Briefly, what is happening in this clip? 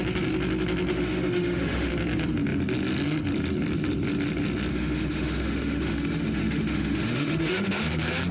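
Turbocharged 20B three-rotor rotary engine of a drag-racing car running loudly.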